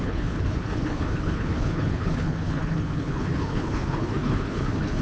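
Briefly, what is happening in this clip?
Shanghai Metro Line 14 train running between stations, heard inside the passenger car.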